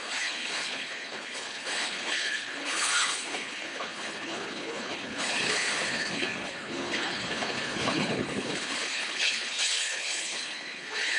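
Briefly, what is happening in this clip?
Loaded hopper cars of a freight train rolling past: steel wheels clacking over rail joints and the crossing, with intermittent high-pitched wheel squeal.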